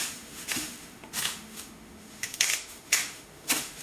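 Black pepper grinder being twisted over a tub of panko crumbs, giving short grinding bursts roughly every half second.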